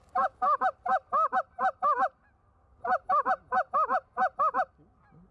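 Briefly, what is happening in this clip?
Canada goose calling on a hunter's short-reed goose call.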